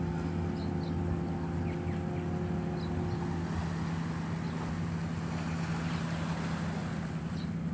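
Small boat's outboard motor running at a steady hum as the dinghy moves off across the water, one of its tones dropping out a little under three and a half seconds in. Faint short chirps sound now and then above it.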